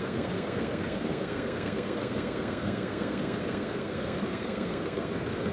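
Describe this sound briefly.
Waterfall with several cascades pouring into a pool: a steady, unbroken rush of falling water.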